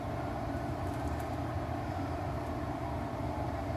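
A steady low rumble of background noise, with no single event standing out. Right at the end a siren starts to rise in pitch.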